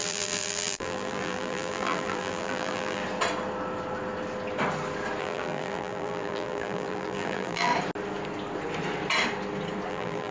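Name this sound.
pressure cooker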